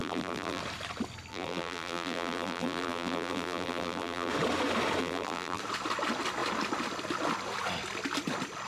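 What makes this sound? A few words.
water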